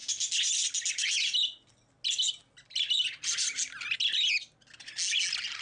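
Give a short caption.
Budgerigars chattering and warbling, a near-continuous stream of fast, high chirps and squawks that breaks off only briefly a few times.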